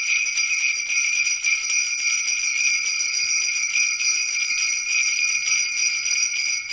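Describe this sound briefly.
Sleigh bells jingling, shaken in a quick, even rhythm.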